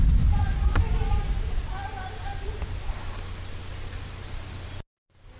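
Cricket chirping in a steady, rhythmic series of high pulses, a few per second, over a low background hum. The sound cuts out completely for a moment about four and a half seconds in.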